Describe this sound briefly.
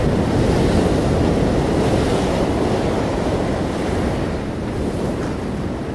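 Ocean surf breaking among rocks and washing up a sandy beach.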